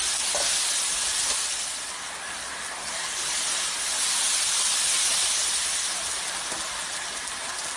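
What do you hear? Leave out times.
Hot oil sizzling and hissing in a large iron wok as food is tipped in and stirred, swelling and fading in several long surges, with a few light metal clinks of the ladle against the bowl and wok.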